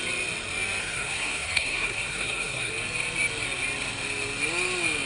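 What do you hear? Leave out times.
Several glow-engine RC aerobatic airplanes hovering nose-up together, their engines running as one steady drone. The pitch wavers up and down as the pilots work the throttle to hold the hover.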